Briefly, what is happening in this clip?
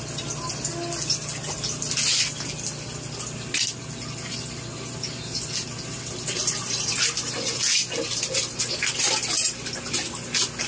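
Scattered clicks and light plastic-and-metal clatter of a caulking gun being handled and loaded with a silicone cartridge, over a steady low hum.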